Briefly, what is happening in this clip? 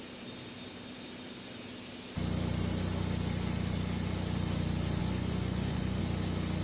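Portable bandsaw mill running, its blade sawing lengthwise through a willow log.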